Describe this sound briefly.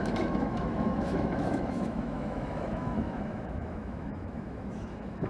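A Škoda 03T low-floor tram passing slowly and close by.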